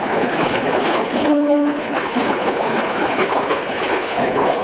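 Electric suburban local train running past at close range, with the steady noise of wheels on rails. A short horn blast sounds about one and a half seconds in.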